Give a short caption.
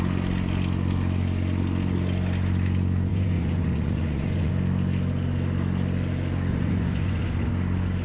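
An engine running steadily close by.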